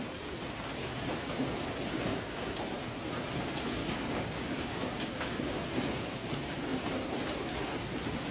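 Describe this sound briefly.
Hailstones pelting down steadily in a dense clatter on parked cars and paved ground.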